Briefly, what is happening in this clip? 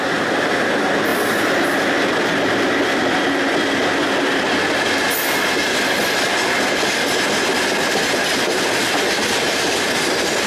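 Freight train of open-top gondola wagons rolling past behind a VL11M DC electric locomotive: steady loud rumble and clickety-clack of wheels over the rails, with a faint steady high whine.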